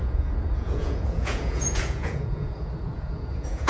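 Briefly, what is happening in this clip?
Vintage 1945 Otis geared traction elevator: a steady low hum during the ride, with a few faint clicks.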